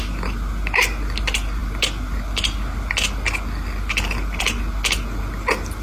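Sharp clicks repeating at a fairly even pace of about two a second, over a steady low hum.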